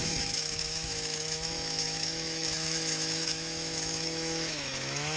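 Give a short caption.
Stihl Kombi petrol engine driving a long-reach hedge trimmer attachment.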